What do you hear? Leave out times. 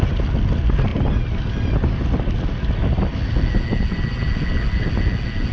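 Wind buffeting the microphone of a bicycle-mounted camera riding at about 30 km/h, a steady low rushing noise.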